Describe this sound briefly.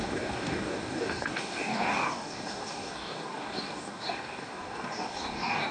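Conifer-forest ambience: a steady low rushing noise.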